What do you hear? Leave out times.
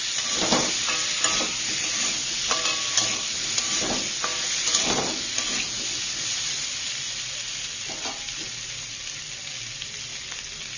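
Boiled baby potatoes frying in oil in a metal kadai with a steady sizzle.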